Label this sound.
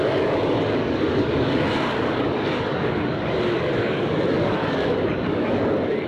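jet engine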